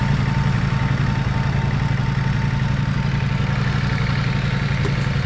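2022 Ducati Panigale V4's V4 engine idling steadily in neutral with a rapid, even throb.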